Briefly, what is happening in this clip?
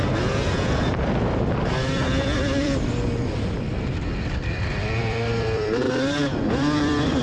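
Two-stroke single-cylinder engine of a 1991 Yamaha WR250 dirt bike, heard up close from on board under racing load, revving up and down again and again as the rider works the throttle and gears.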